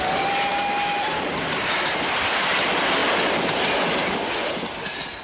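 A train passing close by: a loud, steady rush of rail noise that starts abruptly, with a brief high whine near the start.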